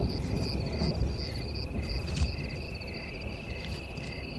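Crickets chirping at night: a steady high trill with a second call repeating in short even pulses, a few times a second.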